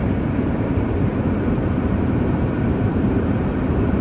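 Muddy floodwater rushing fast across a road, a steady, even rush of noise.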